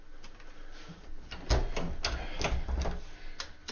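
A run of clicks and knocks, a few faint ones at first, then sharper ones about three a second from a little under halfway in: a hotel room door being unlocked and opened.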